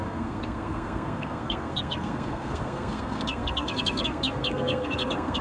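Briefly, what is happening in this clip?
Small birds chirping.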